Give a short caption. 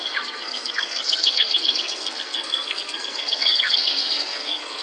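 Many birds chirping and trilling over a steady background hiss, a busy natural soundscape.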